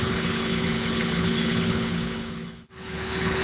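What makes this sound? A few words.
motor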